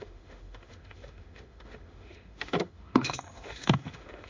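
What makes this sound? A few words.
evaporator housing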